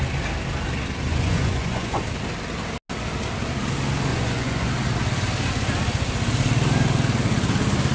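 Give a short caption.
Street traffic with a road vehicle's engine running close by.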